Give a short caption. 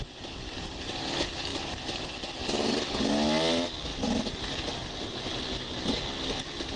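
Enduro motorcycle engine running as the bike rides over a rough dirt track.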